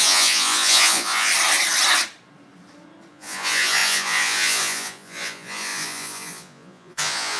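Aerosol can of polyurethane expanding foam spraying with a loud hiss in two long bursts, separated by a short pause, as foam is filled into gaps in a camper wall. Near the end a different steady machine noise starts abruptly.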